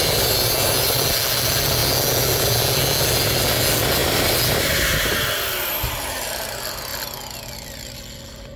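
Angle grinder with a thin cut-off wheel cutting through copper tubing, a loud steady grinding. About five and a half seconds in, the cut is through and the grinder winds down, its whine falling in pitch as the wheel slows.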